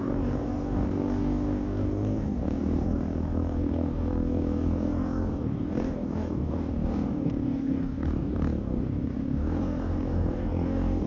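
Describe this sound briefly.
Sport ATV engine running at speed on a dirt trail, heard from the handlebars.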